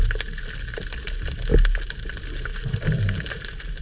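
Underwater sound through an action camera's waterproof housing: a steady low rumble of moving water with scattered small clicks and a few dull thumps.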